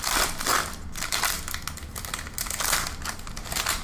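Foil wrapper of a Pokémon trading card booster pack crinkling in a series of short rustles as it is torn open by hand.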